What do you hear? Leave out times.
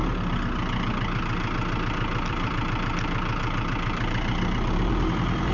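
Compact tractor's diesel engine running steadily while the tractor is put in gear and driven.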